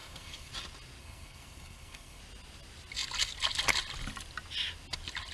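A bass released into a hole in the ice: brief splashing and sloshing of water about three seconds in, after a quiet stretch, with a smaller splash a second later.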